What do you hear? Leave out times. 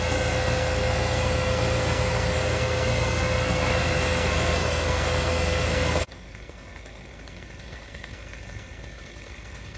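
A brush chipper runs steadily with a strong low hum and a held tone.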